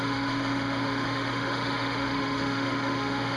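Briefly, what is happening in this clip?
Metal lathe running at a steady speed: the motor and spindle give an even mechanical hum, a low drone with a higher whine over it.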